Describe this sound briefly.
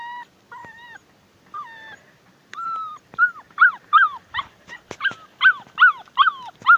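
Puppy whining and yelping in high, falling cries.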